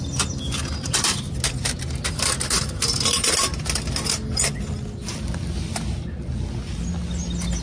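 A folding metal camp stove being taken out of its cloth bag and set up: a run of sharp metal clicks and clacks between about a half and four and a half seconds in, with cloth rustling.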